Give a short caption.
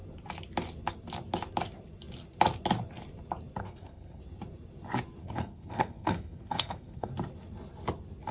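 Kitchen knife chopping on a cutting board.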